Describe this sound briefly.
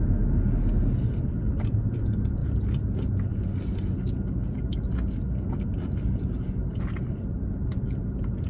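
A person chewing mouthfuls of a salad bowl of greens, falafel and grain, with wet mouth sounds and scattered soft clicks. A low steady hum runs underneath.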